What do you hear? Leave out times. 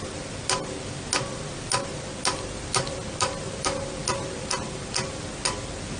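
A bicycle's freewheel ratchet clicks as the rear wheel coasts and spins down.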